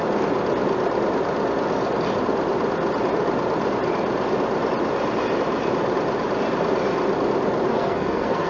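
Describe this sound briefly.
Film projector running steadily, its motor and film transport making a constant mechanical noise.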